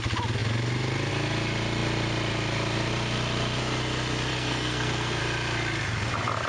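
Quad bike (ATV) engine pulling away from a slow pulsing idle about half a second in, then running steadily as the quad rides along; it eases off briefly near the end and picks up again.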